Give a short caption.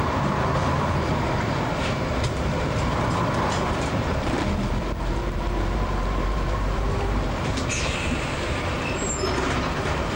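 Double-decker bus on the move, heard from inside: a steady diesel engine drone with light rattles, and a faint whine that glides up and down in pitch as the bus changes speed.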